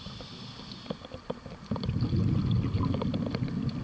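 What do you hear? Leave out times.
A scuba diver breathing through a regulator underwater.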